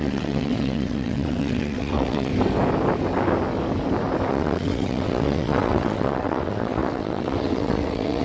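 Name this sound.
motorboat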